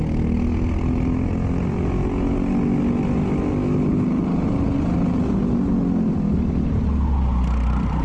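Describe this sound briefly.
Briggs & Stratton LO206 four-stroke single-cylinder kart engines running flat out.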